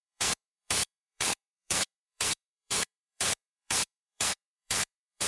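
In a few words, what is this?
static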